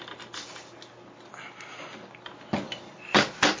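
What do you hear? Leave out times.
Metal clicks and knocks of an AR-15's upper and lower receivers being fitted back together while a receiver pin is worked into place.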